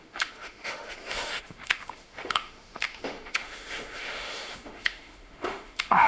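Close-miked mouth sounds of a person chewing soft, chewy tteokbokki rice cakes: a quick run of wet smacks and clicks, with one louder, longer burst near the end.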